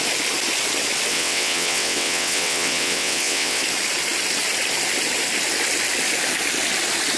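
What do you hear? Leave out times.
Small woodland waterfall and brook: water running and splashing steadily over rock ledges into a shallow pool.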